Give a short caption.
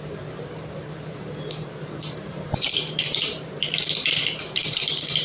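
Mustard seeds starting to splutter in hot oil in an aluminium pressure cooker.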